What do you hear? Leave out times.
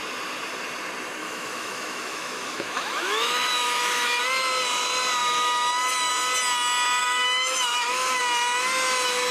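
Cordless vacuum running with a steady hiss.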